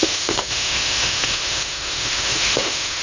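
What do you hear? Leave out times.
Spice paste sizzling in hot oil in a large steel wok, stirred with a metal ladle that clinks and scrapes against the pan a few times.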